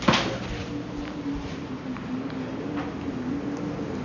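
A single sharp knock, like a door or cupboard, about a third of a second in, followed by a steady low hum with a slight waver.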